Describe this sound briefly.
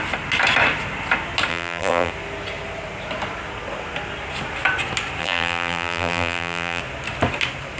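Clicks and knocks of a Toa amplifier's circuit board, heatsink and sheet-metal chassis being handled and set down, irregular and scattered.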